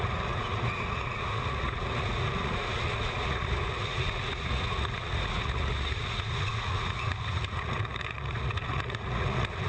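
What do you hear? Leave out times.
A stock car's engine running hard under racing load, heard loud and steady from a camera mounted on the car.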